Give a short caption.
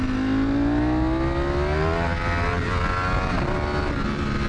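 A Ducati Panigale V4 SP's 1103cc V4 engine under way at speed, with wind rush.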